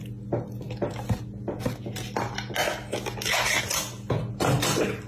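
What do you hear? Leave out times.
Food being tipped out of glass jars onto a plate: scattered clicks, clatters and knocks of the jar and food against the plate, over a faint steady low hum.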